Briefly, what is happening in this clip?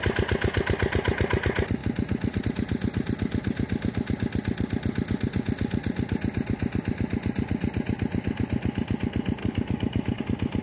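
Diesel engine driving an irrigation water pump, running steadily with a fast, even beat.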